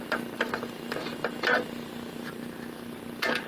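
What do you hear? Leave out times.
Socket ratchet clicking in short runs while bolts holding the carburetor and fuel tank are loosened on a Briggs & Stratton lawn mower engine, with the clink and knock of the tool against the metal between runs.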